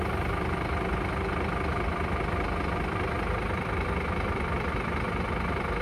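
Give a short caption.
Scania P-series truck's diesel engine idling steadily while its truck-mounted loader crane unfolds on the engine-driven hydraulics.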